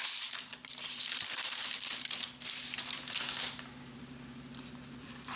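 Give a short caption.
Paper wrapping, an orange paper bag and thin tissue paper, crinkling and rustling as it is unfolded and pulled off a biscuit.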